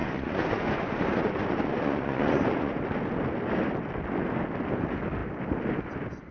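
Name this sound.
wind noise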